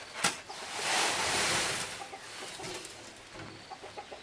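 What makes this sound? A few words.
chicken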